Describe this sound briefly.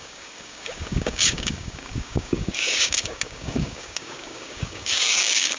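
Via ferrata climbing gear and clothing rustling and scraping against limestone, with scattered sharp clicks of carabiners on the steel safety cable.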